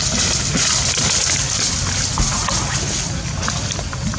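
Dry leaves and twigs rustling and crackling, with a few sharp snaps, the loudest near the end.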